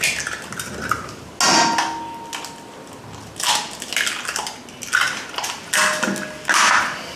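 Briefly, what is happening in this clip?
Eggs cracked against the rim of an enamel bowl: about six sharp taps spread out, several ringing briefly, with shells pulled apart in between.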